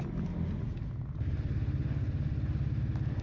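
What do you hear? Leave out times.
A 450 four-stroke dirt bike engine running at low speed.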